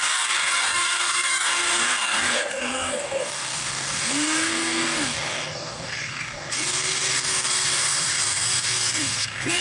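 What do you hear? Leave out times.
Huina RC excavator's electric motors whining in short start-and-stop runs as the boom, arm and bucket move to dig soil.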